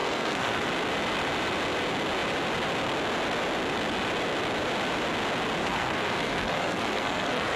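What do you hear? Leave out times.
Airflow and the electric motor and propeller of a Radjet 800 RC plane in flight, heard through its onboard camera's microphone: a steady, heavily distorted noise at the very top of the recording level, with a faint steady whine in it.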